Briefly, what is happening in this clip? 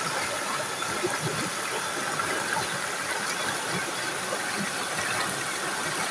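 Shallow rocky stream rushing over boulders and small cascades: a steady, even rush of splashing water.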